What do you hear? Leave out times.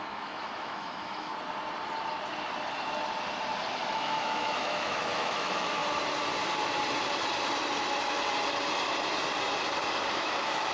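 A train passing on an elevated railway viaduct.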